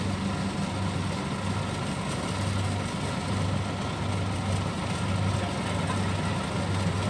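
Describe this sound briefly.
Diesel engines of rice-harvest machinery, a combine harvester and a sack-laden transporter, running steadily with a pulsing beat.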